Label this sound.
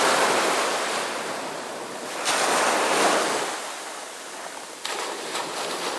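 waves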